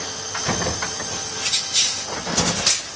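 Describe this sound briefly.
Electric Heil side-loader garbage truck working its automated arm: a steady high electric whine from the motors and hydraulic pump, broken by repeated clanks and bangs as the arm grabs, tips and sets down a plastic recycling cart and the lid and contents knock about.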